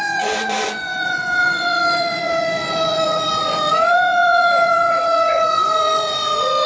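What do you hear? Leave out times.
Rescue squad emergency vehicle's siren wailing.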